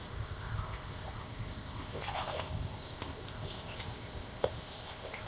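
Shallow creek water trickling steadily over a riffle. A few sharp clicks come in the second half, the loudest pair near the end.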